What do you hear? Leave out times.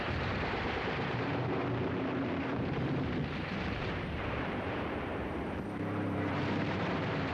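Battle sound of continuous gunfire and explosions.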